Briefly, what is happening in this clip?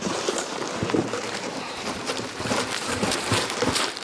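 A taped cardboard shipping box being opened by hand: tape and cardboard flaps scraping, rustling and clicking.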